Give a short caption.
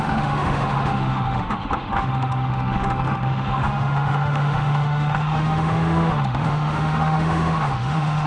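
Motorcycle engine running under way on a downhill ride.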